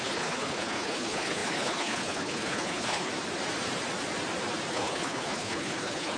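The Ganga in heavy flood: a steady rushing of fast, muddy floodwater.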